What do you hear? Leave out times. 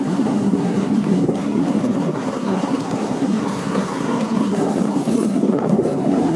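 Steady wind rush over the microphone, mixed with the engine and road noise of a moving motorcycle.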